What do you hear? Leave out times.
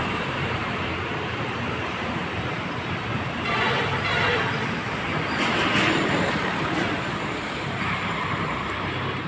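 A heavy vehicle's diesel engine running steadily with a low rumble, with traffic noise around it.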